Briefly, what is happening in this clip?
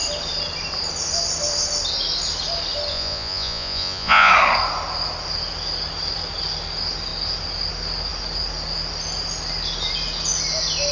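Male roe deer in rut barking.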